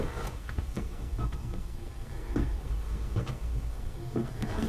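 Light, scattered ticks and paper rustles of planner stickers being handled and pressed down onto a paper page by hand, with a couple of sharper taps partway through.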